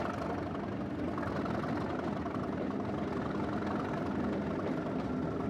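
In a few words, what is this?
diesel locomotive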